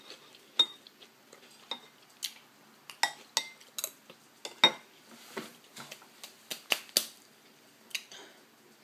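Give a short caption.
A metal spoon clinks and scrapes irregularly against a ceramic cereal bowl as cereal is scooped and eaten.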